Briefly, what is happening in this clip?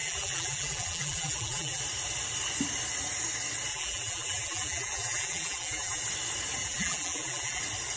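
Bathroom sink faucet running steadily, the stream splashing over hands and into the basin.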